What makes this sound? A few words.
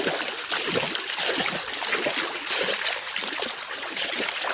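stream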